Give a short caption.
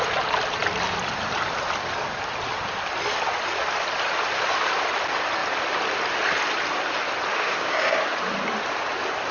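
Surf washing continuously over rocky shoals.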